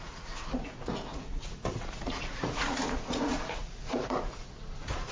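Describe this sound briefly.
Irregular scraping and knocking of a metal scraper blade spreading thick white epoxy along a countertop's taped edge.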